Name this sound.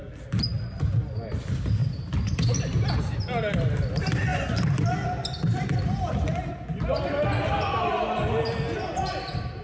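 basketball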